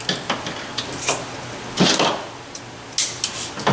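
Scissors and a steel fishing hook being handled and set down on a tabletop: a handful of light knocks and clicks, the loudest a little over one and a half seconds in and another near the end.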